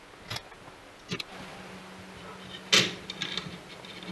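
Near-quiet handling of small parts: a few faint clicks as small metal washers are picked up by hand, and a brief louder rustle or tap about three seconds in.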